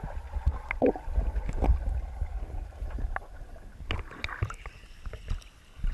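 Swimming-pool water heard underwater, muffled: a steady low rumble with scattered clicks and bubble pops from swimmers moving and breath-holding. The camera surfaces near the end.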